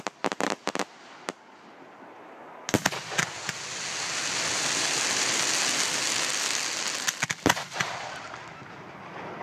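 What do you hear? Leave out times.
Fireworks display.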